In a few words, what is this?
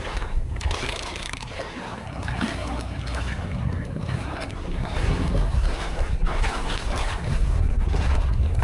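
wind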